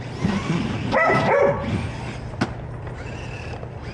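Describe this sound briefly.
Dog barking.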